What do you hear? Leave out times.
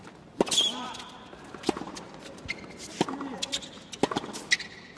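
Tennis rally on a hard court.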